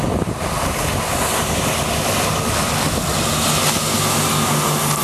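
Motorboat running at planing speed: a steady rush of water and spray, with wind buffeting the microphone. A low, steady engine drone becomes clearer from about three and a half seconds in.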